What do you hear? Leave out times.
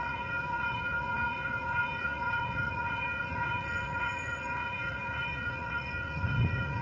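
A freight train of autorack cars creeping past, with a low rumble and a few clunks.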